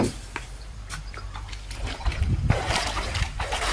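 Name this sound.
water splashing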